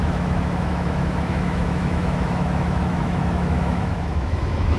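Steady engine and road drone of a moving RV, heard from inside the cab, with a steady low hum that drops out near the end.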